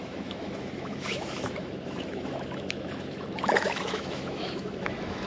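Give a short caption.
A released largemouth bass splashes away through shallow water at the shoreline.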